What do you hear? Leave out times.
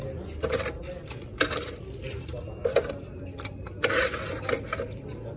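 A small plastic cup knocking and scraping against the inside of a metal pot as sauce is scooped out and poured, giving a string of irregular short clatters.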